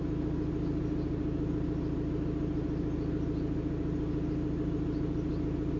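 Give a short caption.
Audi diesel engine idling steadily, heard from inside the cabin as an even hum.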